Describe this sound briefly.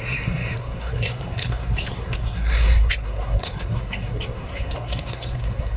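Close-miked chewing and wet mouth sounds of people eating balut and rice by hand, with many scattered small clicks.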